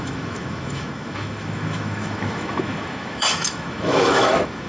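A drink set down on a table with a single sharp clink about three seconds in, followed by a short soft rustle; otherwise faint room tone with small ticks.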